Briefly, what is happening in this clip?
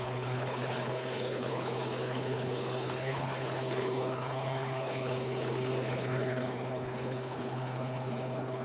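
Stihl gas-powered leaf blower running at a steady engine speed, its engine drone under the rush of air from the nozzle.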